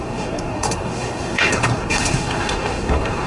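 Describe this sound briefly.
Sparse, faint typing and clicking on a computer keyboard: about half a dozen separate clicks at irregular intervals.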